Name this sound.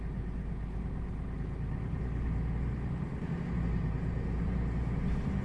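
bus engine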